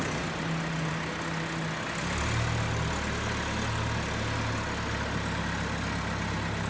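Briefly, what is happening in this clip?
Old Hyster forklift's engine running as it drives around, engine speed rising and falling several times.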